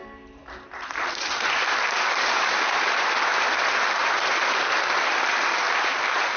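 Theatre audience applauding at the end of a dance performance: the clapping starts about a second in, swells quickly to a steady full applause and begins to thin near the end.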